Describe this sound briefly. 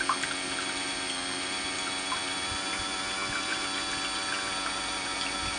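Electrolux Ultramix/Pro ESTM 6400 hand mixer running steadily, its twin wire whisks beating eggs and milk in a ceramic bowl: a constant motor whine.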